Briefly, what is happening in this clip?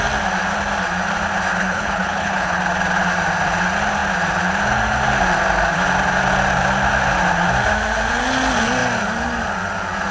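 Blade 350 QX3 quadcopter's electric motors and propellers whirring steadily, heard close up from the aircraft itself.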